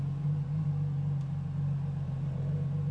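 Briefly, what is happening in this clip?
Ferrari LaFerrari Aperta's 6.3-litre V12 running at a steady low idle, with a deep, even note.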